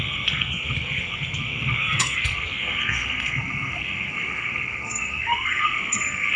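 City street ambience: a steady high hiss over faint distant traffic rumble, with a few small ticks.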